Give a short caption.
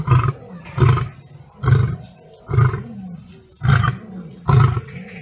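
Male lion roaring.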